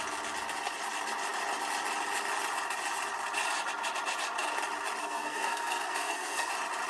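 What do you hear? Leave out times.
Japanese-domestic electric winch motor running with a steady whine, switched on and off from its pendant controller.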